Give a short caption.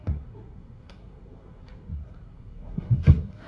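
Heavy panting breaths from someone doing pull-ups, with several sharp knocks and thumps from a doorway pull-up bar and the body on it.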